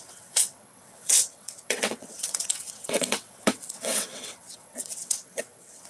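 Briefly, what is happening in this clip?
Irregular sharp clicks and light clatters of hard plastic and metal parts being handled and pried apart on a wooden bench while a DeWalt hammer drill is disassembled.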